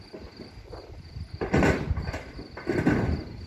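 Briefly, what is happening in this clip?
A steady, high-pitched insect trill, with irregular knocks and thumps over it.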